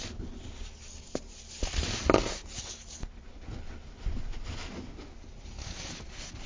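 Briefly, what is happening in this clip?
Hands crushing and crumbling gritty pressed baking soda into loose powder: irregular soft crunches and grainy rubbing.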